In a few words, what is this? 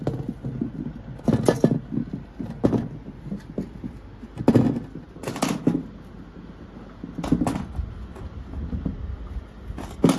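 mangoes on tray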